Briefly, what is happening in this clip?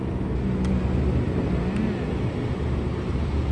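Steady low rumble of street traffic and engines.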